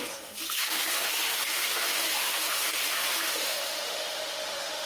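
Toilet flushing: a sudden gush of water, loudest for about two and a half seconds, then settling about three and a half seconds in into a steadier, quieter rush of water.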